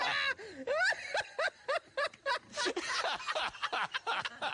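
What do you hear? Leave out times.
People laughing hard, snickering and chuckling, with short vocal outbursts mixed in.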